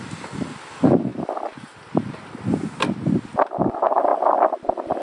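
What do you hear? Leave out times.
Scattered knocks and rubbing from a handheld camera being carried along a pier, with footsteps and wind on the microphone.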